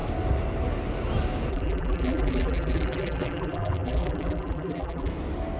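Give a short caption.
City street background.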